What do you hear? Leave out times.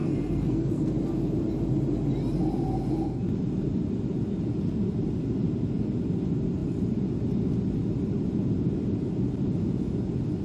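Steady loud rumble of a Boeing 737's jet engines and rushing air, heard from inside the cabin while the airliner climbs after takeoff.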